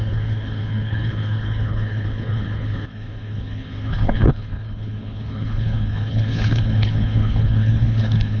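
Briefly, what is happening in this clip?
Outboard motor of a small inflatable boat running at speed, with the hull slapping across chop and wind on the microphone.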